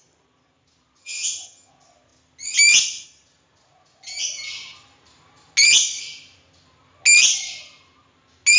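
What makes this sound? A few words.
lovebird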